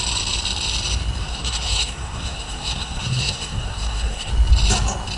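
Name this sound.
background noise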